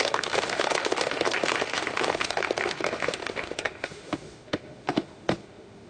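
Hand clapping: a dense burst of applause lasting about four seconds that thins out into a few separate sharp knocks.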